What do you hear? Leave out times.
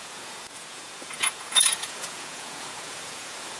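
A few sharp metallic clinks and knocks from handling the Atlas mill's cast-iron headstock and its small steel parts on the bench.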